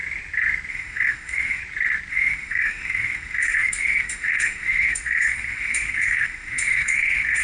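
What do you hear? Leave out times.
A chorus of frogs calling steadily.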